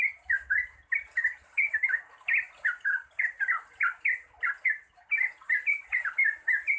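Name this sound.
bulbul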